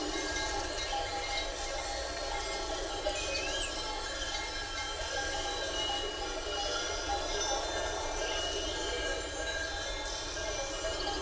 Evoramonte, Portugal - Évoramonte dawn with goats
Dawn at Évoramonte hill, Alentejo, goats, dogs and birds make up the soundscape. Recorded with a stereo matched pair of primo 172 capsules into a SD mixpre6.